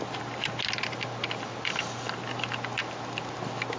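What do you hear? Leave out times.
Hard plastic pieces of a Square-2 twisty puzzle clicking and clacking as they are handled, prised off the puzzle and set down: a string of sharp, irregular clicks.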